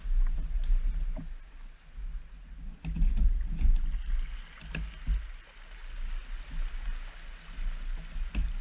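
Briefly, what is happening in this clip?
Water lapping and splashing around a fishing kayak.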